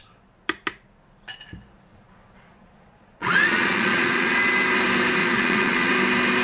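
A few light clicks and knocks. About halfway through, an electric food chopper starts: its motor spins up in a quick rising whine, then runs steadily and loudly as it grinds spiced beef mince into kofta paste.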